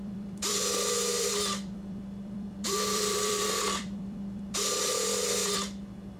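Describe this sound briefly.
The Rotormast V-22 model's factory retractable landing gear cycling up and down.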